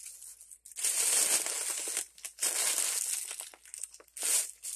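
Foil (mylar) helium balloon crinkling and crumpling in several long noisy stretches as it is squeezed at the mouth to breathe the helium out of it.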